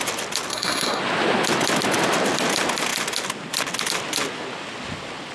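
Typewriter key strikes: a run of irregular, sharp clicks, stopping about four and a half seconds in, over a steady rushing noise.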